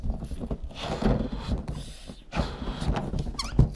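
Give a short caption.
Latex balloon being handled and blown up with a GoPro inside it: loud irregular rubbing and squeaking of stretched rubber against the camera, with knocks, low rumble and stretches of rushing air.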